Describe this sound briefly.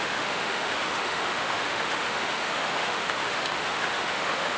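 Steady rain falling on leaves, with occasional single louder drops.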